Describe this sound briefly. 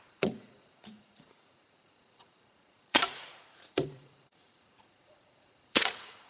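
Airsoft pistol firing six sharp shots at thrown flying-disc targets.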